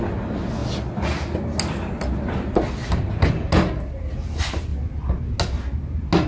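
Hammer tapping a small nail, held in needle-nose pliers, into the wooden sewing table top. A few scattered light taps come through the middle, then quick regular strikes start near the end, about three a second.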